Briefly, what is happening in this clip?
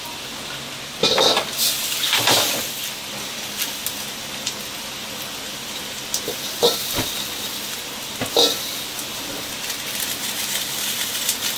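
A wok heating on a gas burner, with a faint steady sizzle and hiss, broken by several sharp clanks of metal utensils against pans.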